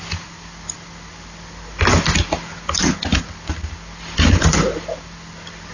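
Computer keyboard typing, quiet: several short runs of keystrokes from about one and a half seconds in to about four and a half seconds in.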